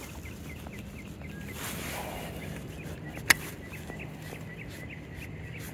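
A small animal chirping in a quick run of short, high calls, over a steady low hum. There is a soft rush about one and a half seconds in and a single sharp click, the loudest sound, about three seconds in.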